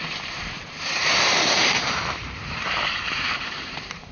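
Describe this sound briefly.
Skis carving and scraping on hard-packed snow as a skier passes close to the microphone.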